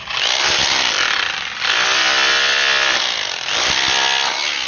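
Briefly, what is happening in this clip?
Teeno SDS-Plus rotary hammer (3 J) in hammer-only mode, driving a flat chisel into a concrete block and chipping it away.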